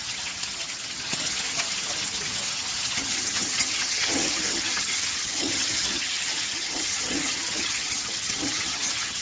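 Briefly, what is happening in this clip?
Sliced onions frying in hot oil in a metal kadai: a steady sizzle, with a metal spatula repeatedly scraping and stirring them against the pan.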